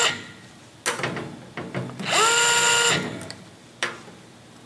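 Cordless electric screwdriver running in short runs of about a second, each spinning up in pitch and then holding a steady whine, as it backs out loose screws. There are a couple of light clicks between runs.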